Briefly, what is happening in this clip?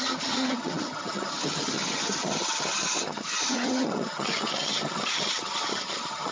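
Wood lathe spinning a laminated wood blank while a hand-held turning gouge cuts into it: a rough, uneven scraping cut that swells and eases as the tool bites. A steady low hum comes and goes under it.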